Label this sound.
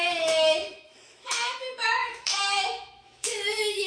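child singing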